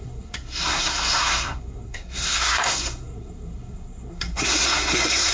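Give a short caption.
A small plastic VEX IQ competition robot being driven across its field, its parts knocking, clicking and scraping against the plastic risers in short irregular bursts.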